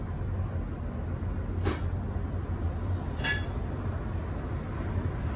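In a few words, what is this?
rumble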